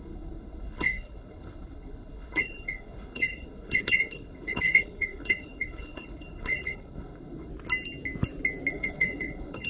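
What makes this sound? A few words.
bell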